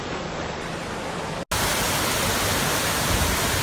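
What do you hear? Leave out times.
Falling water of waterfalls, a steady even rush.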